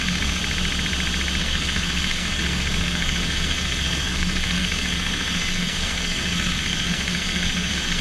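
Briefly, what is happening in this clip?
Aircraft engine and airflow noise heard inside the cockpit in flight: a constant loud drone made of several steady hums and whines, unchanging in pitch throughout.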